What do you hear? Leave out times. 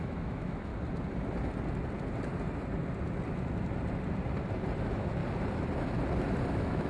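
1939 Cadillac Series 90 V16 convertible sedan under way: its flathead V16 running steadily under a constant rush of road and wind noise.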